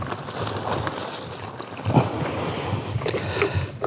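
Water poured from a plastic jug into a pipe ring lined with a plastic bag, splashing and sloshing as the ring fills for a soil infiltration test.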